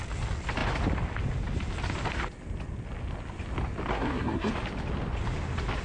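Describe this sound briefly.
Mountain bike descending a dirt trail at speed: a steady low rumble of wind buffeting the mounted camera's microphone, mixed with tyre noise on the dirt and short rattles from the bike over bumps.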